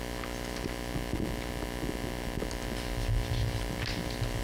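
Steady electrical mains hum with several even tones, with a few faint clicks and knocks and a low rumble in the second half.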